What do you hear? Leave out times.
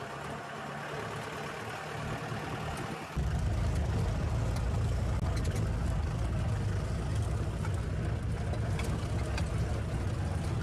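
Open jeep on the move, its engine running.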